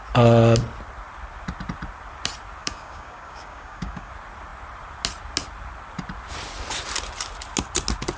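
Computer keyboard and mouse clicks: scattered single clicks at first, then a quicker run of keystrokes over the last two seconds or so.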